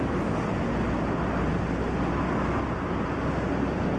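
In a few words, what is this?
road traffic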